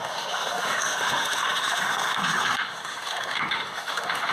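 Water running from a bathroom basin tap into the sink, a steady hiss that drops away about three seconds in. A few light clicks follow as the chrome cross handle is fitted onto the tap's valve.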